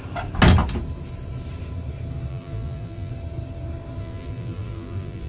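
A wooden cabin cupboard door pushed shut with one sharp, loud knock about half a second in, followed by a steady low hum.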